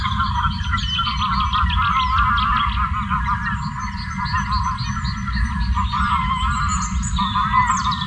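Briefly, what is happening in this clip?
A mixed chorus of birds calling and singing over a steady low rumble.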